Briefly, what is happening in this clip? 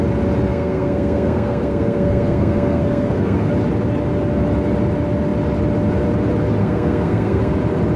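BMC Belde 220-CB bus with a Cummins C220-20 straight-six diesel running steadily under way. The engine note drifts slowly in pitch, with no gear change or sharp event.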